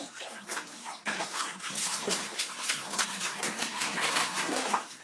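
Bulldog lapping shallow water in a bathtub: quick, rhythmic wet laps, several a second, starting about a second in.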